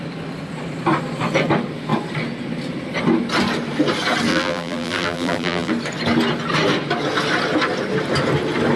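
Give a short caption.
Excavator loading stone into a tipper truck: the diesel engine runs steadily under many sharp knocks and stretches of clattering as rock strikes the steel truck body and the bucket.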